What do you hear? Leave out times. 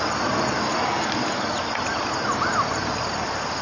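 Steady high chirping of crickets and other insects.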